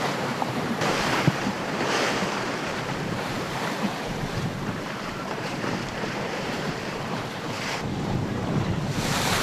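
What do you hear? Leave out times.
Wind buffeting the microphone over choppy sea, with waves and bow spray splashing as a racing sailing yacht drives hard through the chop; several brief splashes stand out.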